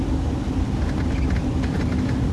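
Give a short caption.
Small shuttle bus driving, heard from inside the cabin: a steady low engine and road rumble.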